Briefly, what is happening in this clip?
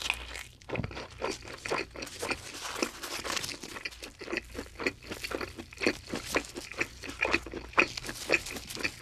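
Close-miked chewing of cheese pizza and its crust: a steady, irregular run of small crunches and wet mouth sounds as bites are taken and chewed.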